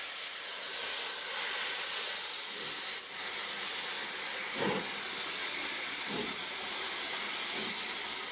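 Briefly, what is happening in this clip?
LNER B1 class 4-6-0 steam locomotive, B1 61264 running as 61002 Impala, starting a train away with its cylinder drain cocks hissing steadily.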